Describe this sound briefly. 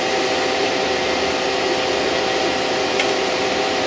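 Steady mechanical hum and hiss with a faint two-note whine, unchanging throughout, and a few faint clicks.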